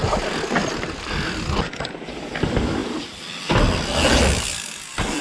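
Mountain bike riding on a dirt trail: tyre noise with the bike's rattling and scattered clicks, and a louder rumble about three and a half seconds in as a rider rolls across a wooden plank boardwalk.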